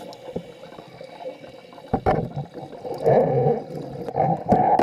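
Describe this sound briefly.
Scuba diver breathing through a regulator, recorded underwater.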